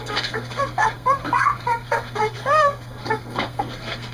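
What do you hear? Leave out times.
Newborn Llewellin setter puppies, eyes not yet open, squeaking and whimpering in many short high calls.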